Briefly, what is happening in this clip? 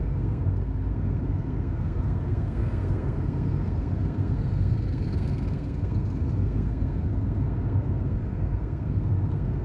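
Car being driven: steady low engine and road rumble.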